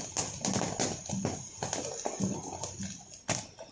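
A small wood fire crackling, with irregular sharp pops and snaps, the loudest near the start.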